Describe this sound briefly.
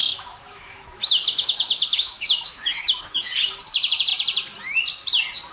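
Sanger (a small seedeater finch kept as a songbird) singing.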